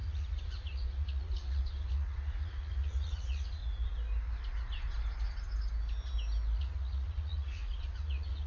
Morasko, Deszczowa Rd. - pre summer ambience